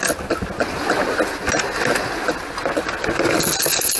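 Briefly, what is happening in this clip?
Fishing gear being handled: a run of small metallic clinks, clicks and knocks as tools are taken from a plastic bucket and a caught fish is unhooked and put into a plastic cooler.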